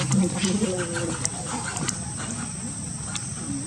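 Indistinct human voices talking in the first second or so, then outdoor ambience with a steady high-pitched insect drone and scattered small clicks.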